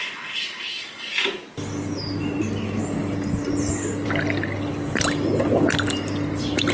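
Ice clinking in a drinking glass with liquid sounds, a few sharp clinks spread over the second half, over a steady low hum that starts about one and a half seconds in, with faint bird chirps.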